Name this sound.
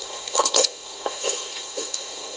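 paintbrush handling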